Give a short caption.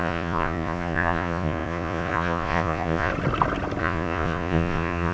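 Kayak being paddled: paddle blades dip and splash, water runs along the plastic hull of an Ocean Kayak sit-on-top, and there are many small knocks and drips, over a steady low hum.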